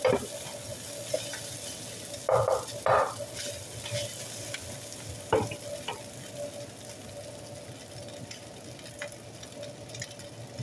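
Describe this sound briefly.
Chicken fried rice sizzling in a skillet.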